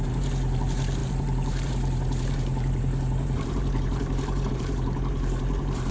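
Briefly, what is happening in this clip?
Small inboard marine diesel engine running steadily just after being started.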